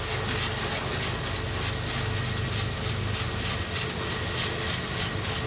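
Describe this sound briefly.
Freight train rolling past.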